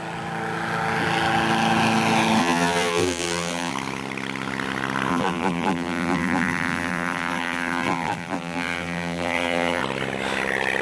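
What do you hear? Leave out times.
Van's RV-4 single-engine propeller airplane making a low fly-by.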